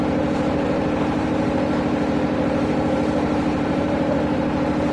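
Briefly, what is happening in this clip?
Steady low machine hum, like a motor or engine running, with one strong unchanging tone and a low drone beneath it.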